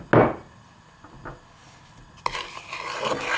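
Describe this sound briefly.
Wooden spatula stirring and scraping sugar and melting butter in a frying pan, rubbing in spells with pauses between them.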